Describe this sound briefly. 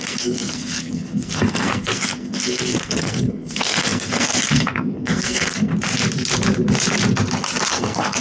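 Thin transparent blue plastic film crinkling and rustling as it is handled and cut with small scissors, with a dense run of quick crackles and snips.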